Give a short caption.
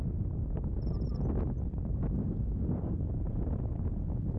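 Wind rushing over the camera microphone in paraglider flight.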